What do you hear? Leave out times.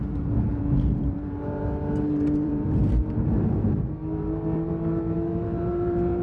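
Porsche 992 GT3's 4.0-litre naturally aspirated flat-six engine heard from inside the cabin while lapping a track. Its pitch rises and falls, with several abrupt shifts.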